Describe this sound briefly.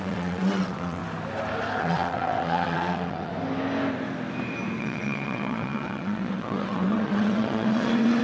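Race-tuned 3.0-litre straight-six of an Austin Healey 3000 MkII on triple Weber carburettors, driven hard: the engine note climbs through the revs and drops away on each lift, over and over as the car passes.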